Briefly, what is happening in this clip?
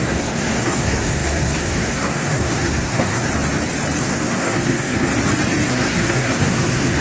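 Heavy rain mixed with hail falling on parked cars and wet pavement, a steady dense hiss with no pauses.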